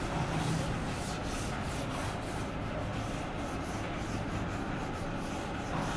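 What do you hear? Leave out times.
Irregular rubbing and scraping strokes against a board, over a steady background rumble.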